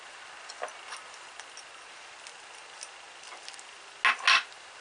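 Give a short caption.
Crockery being handled.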